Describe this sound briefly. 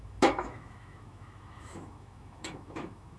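Handling noises from unpacking a Coleman portable grill. A few light knocks and clicks of its metal parts come first.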